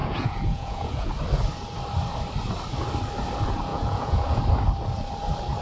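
Wind rushing and buffeting on the microphone of a paraglider in gliding flight, with a steady high tone running through it from the flight instrument's variometer, sounding its sink tone as the glider descends at about 2 to 3 metres a second.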